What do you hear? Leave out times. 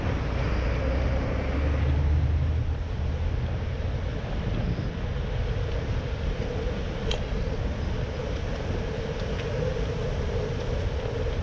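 Steady urban road traffic: a continuous wash of engine and tyre noise.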